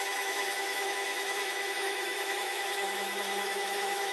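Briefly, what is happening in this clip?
Stepper motors driving a DIY CNC lathe's carriage along its ball screw during homing: a steady whine of several tones.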